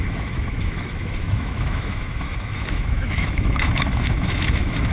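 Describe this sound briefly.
Water rushing and splashing with wind buffeting the microphone as an inflatable tube is towed fast across a lake, bouncing over the boat's wake.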